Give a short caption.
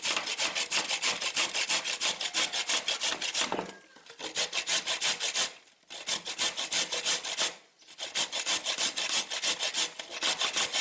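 Carrots being grated on a metal box grater.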